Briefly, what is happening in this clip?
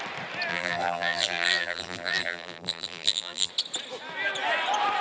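Live basketball game sound on a hardwood court: the ball bouncing, many short squeaks from sneakers, and arena voices in the background.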